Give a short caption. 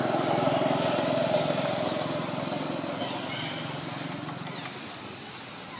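A vehicle engine passing by off-screen.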